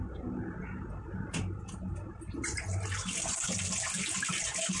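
A few faint clicks, then water running with a steady hiss from about halfway through.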